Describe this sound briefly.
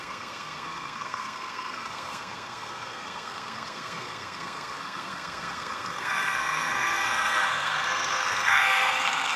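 Model trains running on a layout's track: a steady rumble of wheels and motors with a faint whine.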